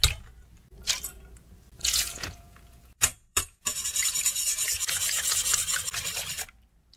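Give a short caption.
Baking prep in stainless steel bowls: flour sifted through a fine metal mesh sieve, a wire whisk stirring the dry flour mixture, and a few sharp metal clinks.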